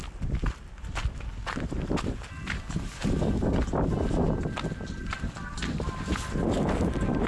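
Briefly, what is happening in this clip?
Hiker's footsteps crunching along a dirt and gravel mountain trail, a run of short, irregular steps over a low rumble.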